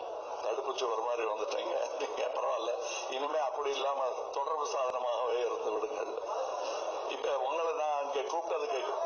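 Only speech: a man talking steadily into a handheld microphone.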